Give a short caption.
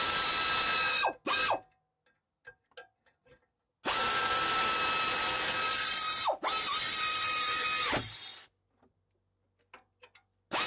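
Compressed-air power tool run in three long bursts.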